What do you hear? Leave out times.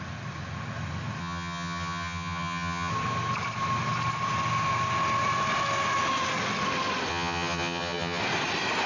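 Container freight train approaching and passing close by.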